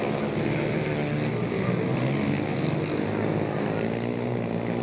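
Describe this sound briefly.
Several small speedway motorcycles racing on a dirt oval. Their engines overlap and rise and fall in pitch as they rev through the bends.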